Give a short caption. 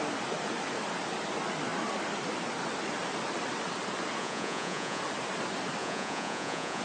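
Shallow, rocky forest stream running steadily: an even hiss of rushing water with no breaks.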